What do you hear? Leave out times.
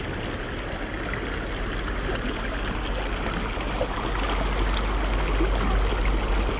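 Shallow rocky mountain stream running: a steady rush of flowing water, with a low rumble underneath.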